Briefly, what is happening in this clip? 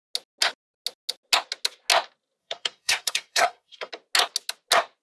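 Small magnetic balls clicking and snapping together as sheets of balls are pressed and adjusted by hand: sharp clicks, sometimes in quick runs, with a softer clatter of balls shifting against each other for stretches in between.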